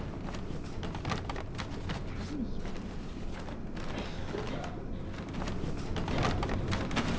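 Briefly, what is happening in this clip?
Irregular rustling and handling sounds of clothing and things being moved about, heard over the steady low rumble inside a moving vehicle.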